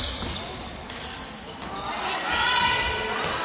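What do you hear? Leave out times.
Handball being dribbled and bounced on a sports-hall floor.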